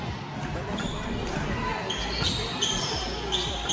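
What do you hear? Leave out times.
Basketball being dribbled on a hardwood gym floor while sneakers squeak in short, high chirps, under the echoing chatter and calls of players and spectators in the gym.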